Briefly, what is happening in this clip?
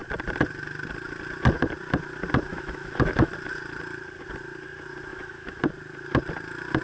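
Dirt bike engine running at a fairly steady pitch while riding a trail, with frequent sharp knocks and clatter from the bike over rough ground.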